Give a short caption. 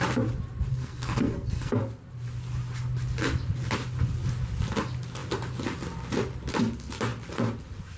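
Bubble wrap and plastic film rustling and crinkling as they are slit with a box cutter and pulled off a cardboard carton.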